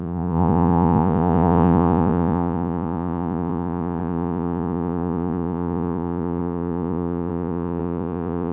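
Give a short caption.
Audi TT engine running under way, a steady engine note with wind and road noise.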